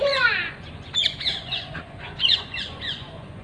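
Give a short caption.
Animal calls.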